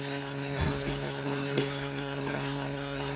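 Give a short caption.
Steady electrical hum.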